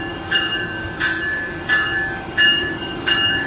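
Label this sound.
locomotive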